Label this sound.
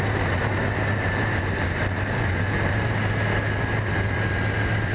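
zip line trolley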